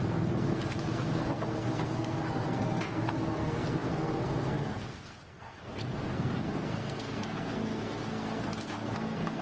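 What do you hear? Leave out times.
Rotopress rotary-drum garbage truck running its compaction drum: a steady mechanical drone with dense crackling and crunching as bagged rubbish and plastic bottles are drawn in and crushed.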